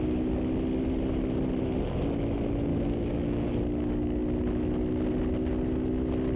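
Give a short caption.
KTM 690 SMC R's single-cylinder engine with a Wings aftermarket exhaust, running hard on track under heavy wind rush on the microphone.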